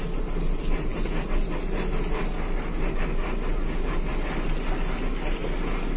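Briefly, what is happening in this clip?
Inside a coach bus cabin, engine and road noise as the bus slows into a toll plaza.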